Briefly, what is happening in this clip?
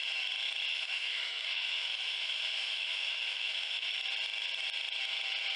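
Husqvarna chainsaw cutting wood at full throttle, its engine pitch dipping briefly as the chain bites.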